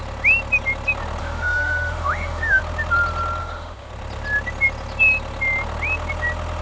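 Truck engine running steadily at idle, with a series of short high whistled chirps over it, some sliding upward before holding a note.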